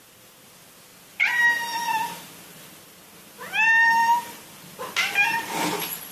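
Ginger tabby cat meowing three times, drawn-out calls that rise at the start and then hold, about two seconds apart: demanding meows begging for milk.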